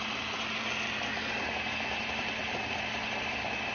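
Countertop glass-jar blender running steadily with a high whine, puréeing a thick creamy sauce.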